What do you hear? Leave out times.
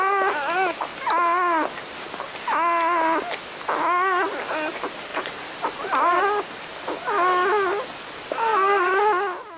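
Newborn Gordon Setter puppy crying.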